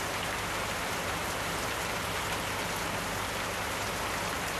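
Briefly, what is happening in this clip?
Steady rain falling, pattering on a wet wooden deck.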